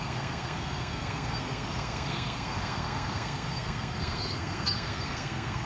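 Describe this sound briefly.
Dense rush-hour traffic in a jam, mostly small motorbikes with cars among them, making a steady mass of engine rumble.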